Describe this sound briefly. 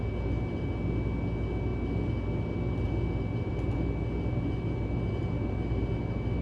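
Steady low mechanical hum and hiss with a constant high-pitched whine, unchanging throughout, with a few faint ticks.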